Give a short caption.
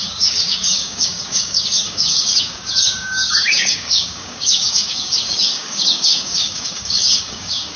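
Birds chirping continuously in quick, high-pitched notes.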